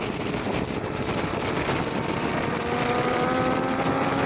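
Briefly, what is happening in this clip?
2006 Triumph Daytona 675's inline three-cylinder engine under way, its revs climbing steadily in each gear and dropping back at the gear changes, several times over. Heavy wind noise on the bike-mounted camera runs underneath.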